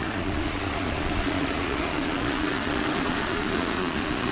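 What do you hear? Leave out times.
Paris Metro Line 1 rubber-tyred train pulling into the station and braking to a stop, a building rush of noise with a slowly falling motor whine.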